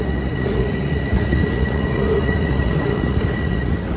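Long Island Rail Road train rumbling, with a steady high-pitched whine that fades out near the end and a lower tone that comes and goes.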